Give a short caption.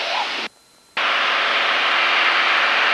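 Piper PA-28 Warrior's engine and propeller drone with airflow hiss, heard through the cockpit intercom.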